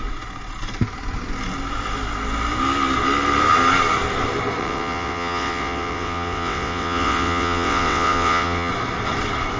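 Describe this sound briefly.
Kawasaki KX500 two-stroke single-cylinder dirt bike engine running under load, revving up and easing off as it rides.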